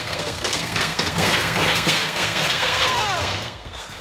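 A roller coaster train running on its track: a steady, noisy rumble with a short falling whine about three seconds in, fading near the end.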